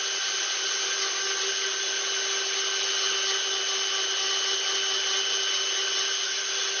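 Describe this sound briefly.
Small handheld rotary tool (Dremel-type) running at a steady speed, its fine bit sanding along the carved edges of a wooden board. A constant high motor whine mixed with grinding hiss.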